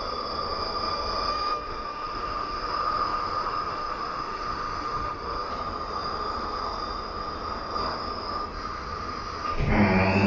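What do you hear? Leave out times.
A fire engine siren sound, a steady high wail that dips slightly and swells in loudness.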